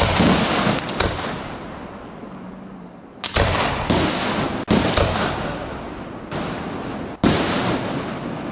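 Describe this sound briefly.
Fireworks display.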